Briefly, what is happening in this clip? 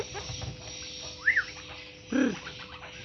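White-browed crake calling.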